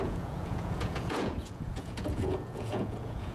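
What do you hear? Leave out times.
Irregular knocks and clunks of a red gas can and lawn tractor parts being handled on a trailer, about a dozen separate sharp knocks over a steady low hum.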